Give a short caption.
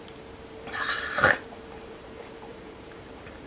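A person gagging in disgust after a swallow of thickened water.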